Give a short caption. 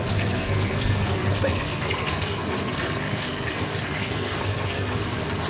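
Whirlpool front-loading washing machine filling with water for its first rinse: water starts rushing into the drum suddenly, over a steady low hum.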